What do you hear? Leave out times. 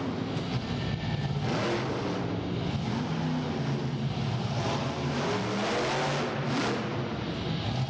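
Monster truck engine revving hard and easing off over and over, its pitch rising and falling, with a few sharp bangs as the truck lands jumps over crushed cars.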